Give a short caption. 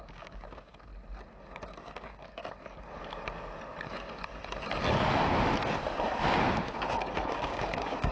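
Dungeness crabs scraping and clicking against a GoPro's underwater housing and the crab pot, over a steady rush of water.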